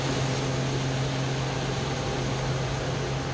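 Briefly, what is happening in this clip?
Slick 540 aerobatic plane's six-cylinder Lycoming engine and propeller running steadily, heard from inside the cockpit during aerobatics.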